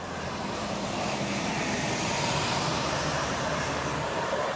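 Intercity coach bus driving close past, its diesel engine running with a steady low drone under road noise, growing louder over the first second and then holding steady.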